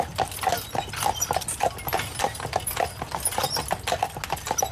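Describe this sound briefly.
A pair of carriage horses' hooves clip-clopping on a paved trail in a steady, even rhythm.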